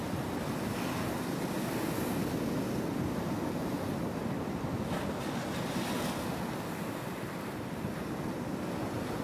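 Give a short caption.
Surf washing against the shore in a steady rush, with a few louder washes, and wind buffeting the microphone.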